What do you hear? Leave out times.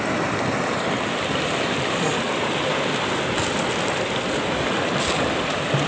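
Steady rush of a rocky river's flowing water.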